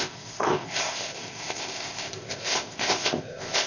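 Plastic packaging wrap crinkling and rustling as it is handled and pulled open, with several sharper crackles, the strongest about half a second in.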